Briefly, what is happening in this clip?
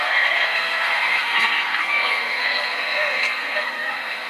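Indistinct voices and stadium crowd noise from a football television broadcast, heard through the TV's speaker.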